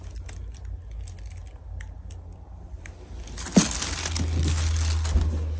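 Rustling and crinkling handling noises with scattered small clicks, and one sharp knock about three and a half seconds in, followed by a stretch of denser rustling.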